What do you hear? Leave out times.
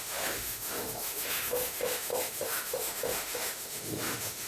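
Cloth wiping a whiteboard.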